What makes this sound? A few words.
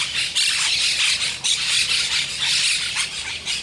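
parakeet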